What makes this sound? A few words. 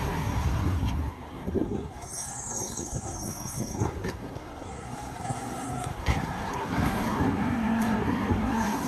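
garbage truck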